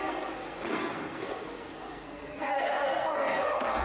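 A person's voice without clear words, loudest in a long stretch from about two and a half seconds in, with a sharp click about a second in and another just before the end, in a large echoing hall.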